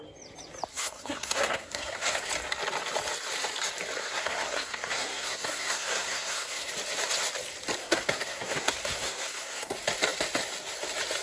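Dry mortar mix poured from a paper sack into a bucket of wet cement plaster: a steady grainy hiss, with many crackles from the paper sack being handled.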